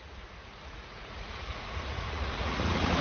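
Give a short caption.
Shinkansen bullet train passing straight through the station at high speed.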